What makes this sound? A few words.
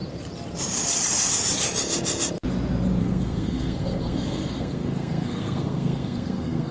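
insect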